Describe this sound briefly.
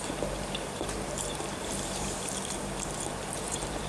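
Close-miked biting and chewing of a boiled chicken embryo egg, an egg that died during incubation: soft, moist mouth smacks and small clicks scattered throughout, over a faint steady low hum.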